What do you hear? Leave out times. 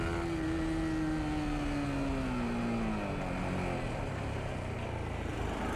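Yamaha R15M's single-cylinder engine running as the bike is ridden along a street.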